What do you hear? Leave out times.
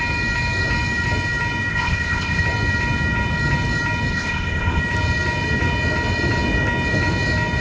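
Railroad crossing warning bell ringing steadily while the crossing signals are active, over a low rumble.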